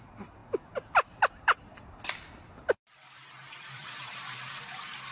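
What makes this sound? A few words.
shower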